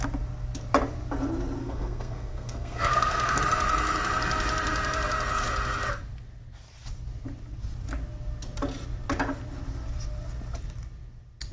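SMT PCB transfer conveyor's belt drive motors running with a steady whine for about three seconds as a circuit board is carried down the line, then stopping abruptly. A low steady hum runs underneath, with a few short clicks before and after.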